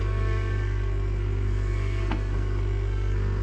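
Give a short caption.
An engine running steadily at idle, a constant low hum with three sharp knocks spread through it.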